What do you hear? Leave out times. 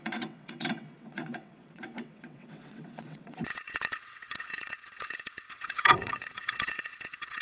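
Hand tools and metal parts clinking and rattling in irregular clicks and knocks as the EGR tube fitting is worked loose from the exhaust manifold of a 1996–2000 GM pickup.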